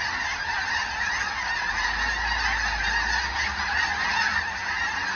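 A huge flock of geese honking all at once overhead, an unbroken chorus of many overlapping calls.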